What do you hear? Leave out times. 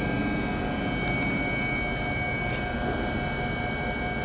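Okuma & Howa Millac 438V CNC vertical machining center running under power: a steady machine hum with several steady high-pitched whining tones.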